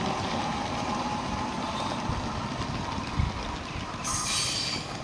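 Train running on the rails with a steady low rumble. There is a single knock about three seconds in, then a brief high-pitched burst of noise about a second later.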